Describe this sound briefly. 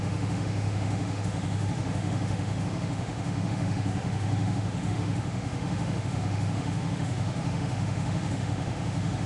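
Touring motorcycle engine running steadily at low speed as the bike rolls at walking pace in an enclosed corridor, with its landing-gear wheels lowered.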